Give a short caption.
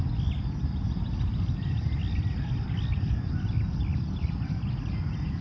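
Open-field ambience: a steady low rumble of wind on the microphone, a continuous high insect drone, and many short repeated bird chirps.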